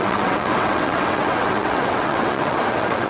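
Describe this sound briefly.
Steady airport apron noise.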